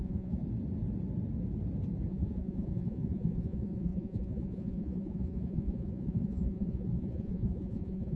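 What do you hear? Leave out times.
Cabin noise of an Airbus narrowbody airliner on the ground: a steady, loud low rumble of the jet engines and airframe heard inside the cabin, holding level without spooling up.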